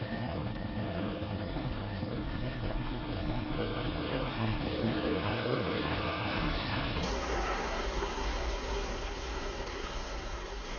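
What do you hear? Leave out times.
Water splashing and rushing as a 60-series Toyota Land Cruiser fords a flooded creek crossing.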